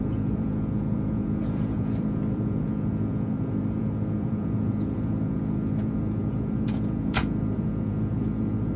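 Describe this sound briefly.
Airliner cabin noise from an Airbus A330 climbing out after take-off: a loud, steady drone of engines and airflow with several constant hums.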